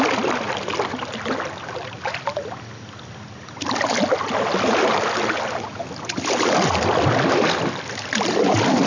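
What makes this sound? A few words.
kayak paddle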